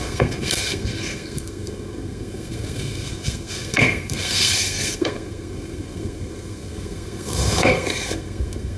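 Kitchen knife slicing vegetables on a bamboo cutting board: a few separate sharp knocks of the blade meeting the board, the loudest about halfway through, with a brief soft rubbing sound just after it.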